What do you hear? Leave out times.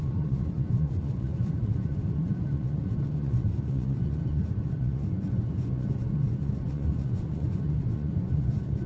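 Steady roar of a jet airliner's engines and rushing air heard inside the passenger cabin while climbing out after takeoff. A deep, even rumble carries a few faint steady engine tones above it.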